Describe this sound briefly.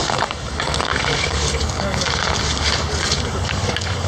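Dry grass and reeds crackling and rustling as a dog rolls on its back in them.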